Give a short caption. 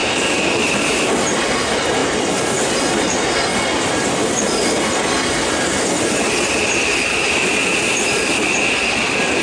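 A ten-car Odakyu 5000 series electric train passing close by, with a steady rumble of wheels on rail.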